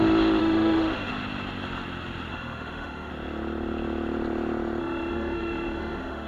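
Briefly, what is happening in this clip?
Sprint Apollo RX 250 dirt bike engine under way.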